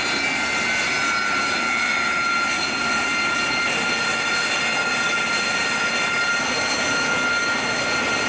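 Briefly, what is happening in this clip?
Harrier jump jet's Rolls-Royce Pegasus turbofan running on deck with a steady high-pitched whine.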